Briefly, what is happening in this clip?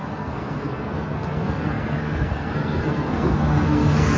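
Road traffic.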